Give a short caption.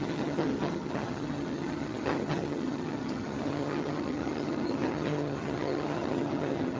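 Gakunan Railway electric train running, heard from inside the rear cab.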